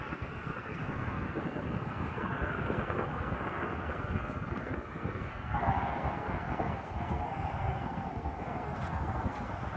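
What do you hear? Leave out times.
Jet engines of a Boeing 737-800 climbing away after a go-around, fading, their whine slowly falling in pitch over steady road traffic.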